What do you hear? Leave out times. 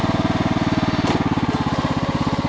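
Riding lawn tractor's small engine being cranked by its starter at idle throttle.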